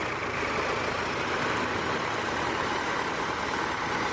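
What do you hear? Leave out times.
Several vintage farm tractors driving slowly past one after another, their engines running steadily.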